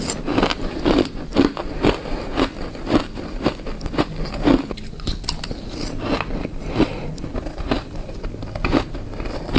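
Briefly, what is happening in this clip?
Crunching and chewing of shaved ice eaten by the spoonful: a dense, irregular run of crisp crunches.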